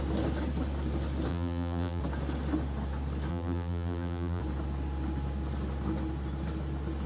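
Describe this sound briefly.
Kioti compact diesel tractor running steadily under load while dragging a Woods box blade, teeth raised, through gravel and dirt, with rough scraping over the engine's hum.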